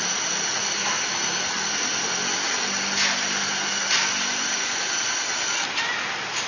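A fuel pump dispensing gasoline into a motorcycle's tank: a steady rushing hiss of flowing fuel with the pump's hum and a few sharp clicks.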